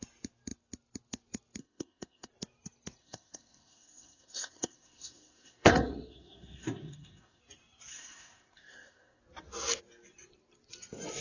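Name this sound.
frying food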